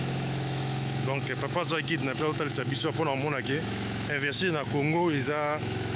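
A steady, low engine hum with people talking over it.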